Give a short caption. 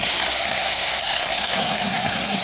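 Rapala electric fillet knife running, its motor-driven reciprocating blades buzzing steadily as they cut a fillet from a walleye.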